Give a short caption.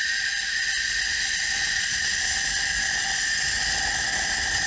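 Zipline trolley's pulley wheels running along the steel cable at speed: a steady high whine with several tones that drift slowly in pitch, over wind rushing on the microphone.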